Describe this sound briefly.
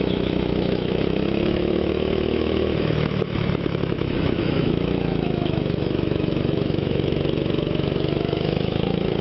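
Go-kart engine running at racing speed, heard from on board, its pitch rising and falling over and over as the kart lifts off and accelerates through the corners.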